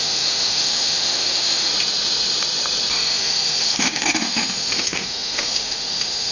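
Aluminium pressure cooker lid being closed and locked by its handle: a short clatter of metal clicks and knocks about three and a half to five seconds in, over a steady high hiss.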